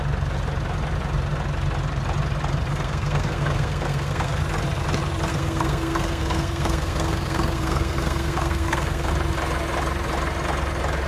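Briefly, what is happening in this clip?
Massey Ferguson 390 tractor's four-cylinder diesel engine running steadily while it carries a heavy five-furrow reversible plough on its rear hitch, a load it only just manages.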